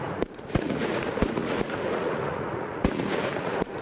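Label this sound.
fireworks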